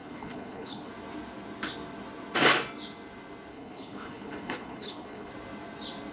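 Light clicks and one louder, short metallic clunk of tools and the welding gun being handled on a steel bench, over a steady electrical hum.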